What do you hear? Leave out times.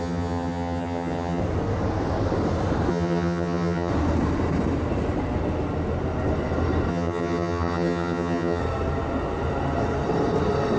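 Amtrak bi-level passenger cars rolling past as the train pulls out: a steady low rumble of steel wheels on the rails.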